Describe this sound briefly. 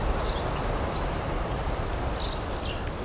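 Forest ambience.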